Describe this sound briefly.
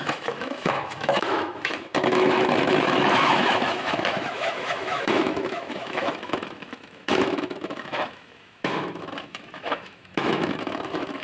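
Fingers rubbing and pressing an inflated latex balloon.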